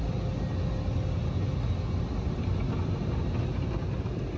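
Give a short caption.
Car wash dryer blowers running, heard from inside the car's cabin: a loud steady rush of air with a low hum.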